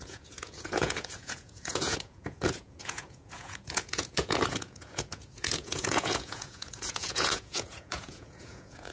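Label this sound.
sticker packet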